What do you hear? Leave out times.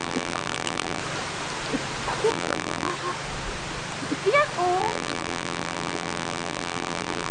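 Shallow rocky stream flowing steadily over stones, with short snatches of voices now and then.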